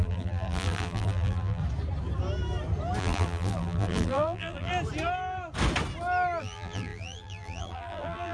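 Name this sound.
car engine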